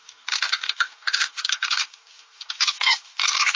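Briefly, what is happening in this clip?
Hand tools working bolts on a steel motorcycle scissor lift as a wheel chock is bolted on: scattered metal clicks and clinks, with several short squeaky runs of tool noise.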